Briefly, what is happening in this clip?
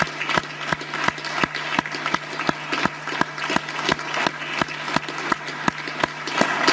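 Applause from a small group of people in a large hall.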